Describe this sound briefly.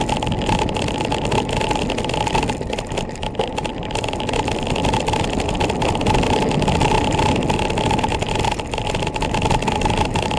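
Loud, continuous ride noise from an action camera on a mountain bike going downhill on a dirt trail: wind rushing over the microphone, tyres rolling on dirt and gravel, and the bike and camera mount rattling over bumps.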